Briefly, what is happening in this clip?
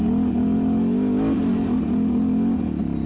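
ATV engine running under way on a dirt trail, its pitch dropping and climbing again several times as the throttle is eased off and opened back up.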